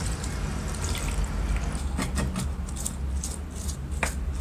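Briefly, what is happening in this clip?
A single knock.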